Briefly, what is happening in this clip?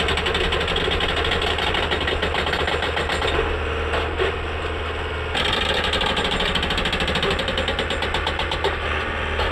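A railway maintenance-of-way machine's engine runs steadily.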